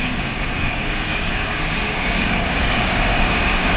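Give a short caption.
Jet ski running at speed, its engine drone mixed with rushing water spray and wind.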